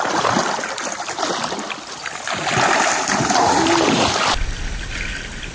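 River water splashing and churning as a person wades quickly through knee-deep current, with the river flowing steadily underneath. About four and a half seconds in, the sound cuts abruptly to a duller take with a low rumble.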